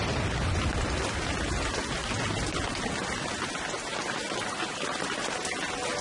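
A clap of thunder right at the start, fading over about a second and a half, then steady rain with individual drops ticking close by.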